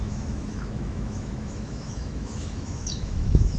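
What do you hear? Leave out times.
Small birds chirping, many short high calls, over a steady low rumble.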